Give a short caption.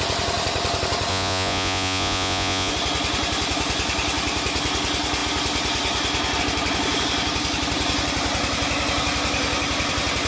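Sawmill band saw running and cutting lengthwise through a large timber beam, a steady loud mechanical drone with a fast pulse.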